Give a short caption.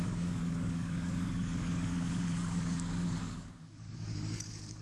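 Motorboat engine running steadily under way, with a steady low hum over a haze of rushing noise.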